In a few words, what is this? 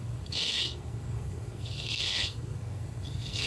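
straight razor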